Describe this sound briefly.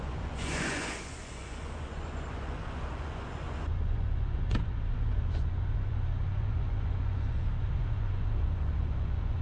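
Heavy truck's diesel engine running steadily.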